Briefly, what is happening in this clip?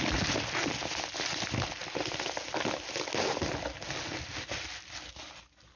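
Padded paper mailer envelope being opened and handled.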